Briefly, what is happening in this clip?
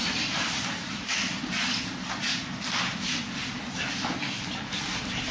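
Forearms and hands slapping and brushing against each other in quick, irregular contacts during close-range Wing Chun sparring, with shuffling feet, over a steady low hum.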